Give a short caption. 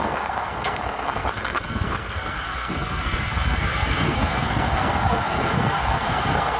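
Caterpillar hydraulic excavator's diesel engine running under working load as it digs and swings, its level rising and falling, with occasional knocks of the bucket in the soil.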